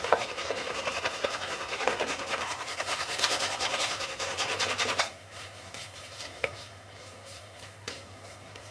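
Three-band badger shaving brush working lather over the face: a wet, bristly rubbing that stops about four and a half seconds in. A few faint ticks follow.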